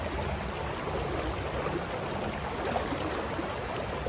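Shallow creek running steadily over a rippled, rocky riffle: an even rush of moving water.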